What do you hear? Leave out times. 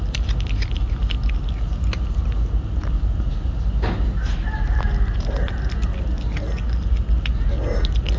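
Cat chewing and biting raw fish flesh close to the microphone.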